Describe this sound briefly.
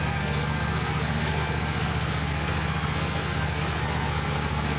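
Wood-Mizer LT15 portable sawmill's engine idling steadily with the blade not cutting.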